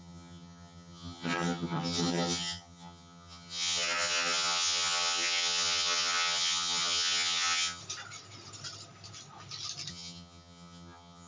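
A few clattering knocks, then a steady rush of running water for about four seconds that cuts off suddenly.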